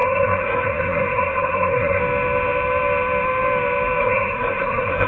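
DJI FPV drone's propellers and motors whining steadily in flight, a hum of several stacked tones; near the end the pitch dips briefly and comes back, as the throttle changes.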